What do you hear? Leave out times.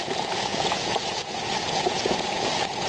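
Hot oil in a turkey fryer pot bubbling and sizzling steadily in a dense crackle as a whole turkey is lowered slowly into it, the moisture in the bird cooking off.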